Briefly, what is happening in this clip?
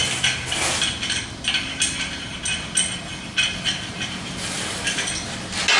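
Steel pieces and clamps being handled and fitted against a steel car frame: a run of small metal clinks and taps.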